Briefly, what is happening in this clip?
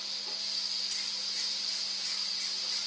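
Mushrooms and leeks sizzling steadily in a frying pan, with a few knocks and a short run of quick taps from a wooden spatula stirring them.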